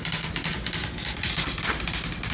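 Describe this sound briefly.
Long acrylic fingernails tapping on a dresser top.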